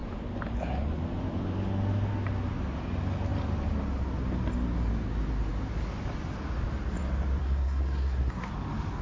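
A motor vehicle's engine running close by: a low, steady hum that cuts off abruptly near the end.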